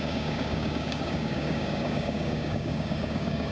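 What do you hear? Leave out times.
Komatsu crawler bulldozer's diesel engine working under load as the dozer pushes a pile of burned ash and debris, growing louder as it comes closer.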